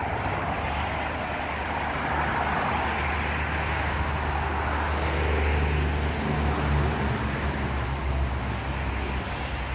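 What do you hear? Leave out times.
Interstate 90 expressway traffic passing below, a steady wash of tyre and engine noise.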